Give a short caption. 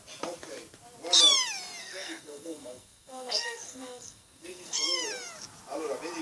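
A five-week-old kitten mewing over and over: about six high-pitched mews, each one falling in pitch.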